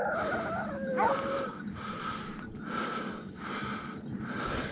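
Hunting hounds baying on a boar drive: a long, gliding howl that ends about one and a half seconds in, then a steady run of barks about two a second.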